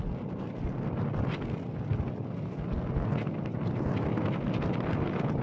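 Wind blowing across the microphone, a steady rush that grows gradually louder.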